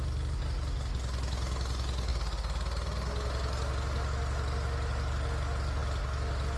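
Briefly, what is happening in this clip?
Ferguson TED20 tractor's four-cylinder engine idling steadily.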